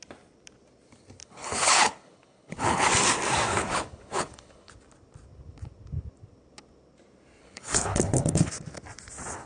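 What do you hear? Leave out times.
Irregular rustling, scraping and clicking close to the microphone, like fabric and hands moving against it.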